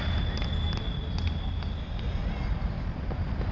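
Open-air ambience at a playing field: a steady low rumble with a faint, steady high-pitched whine over it and a few faint ticks. A sharp click at the very start marks an edit cut.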